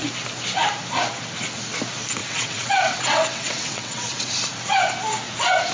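Two-week-old puppies giving short, faint whimpers and squeaks, mostly in pairs every second or two.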